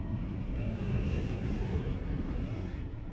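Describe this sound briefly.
Airflow buffeting the microphone of a camera carried on a paraglider in flight, a loud, steady rumble with a thin high whistle that comes and goes.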